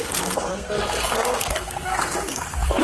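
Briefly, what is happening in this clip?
A person jumping from a tree into the river.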